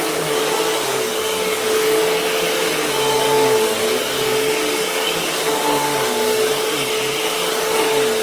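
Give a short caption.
Hoover bagless upright vacuum cleaner running with a steady motor whine, its sound wavering as it is pushed back and forth over a rug.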